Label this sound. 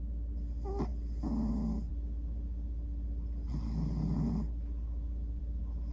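cat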